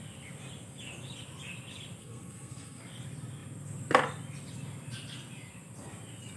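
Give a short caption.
Sharp clicks and knocks from handling tyre plug repair tools.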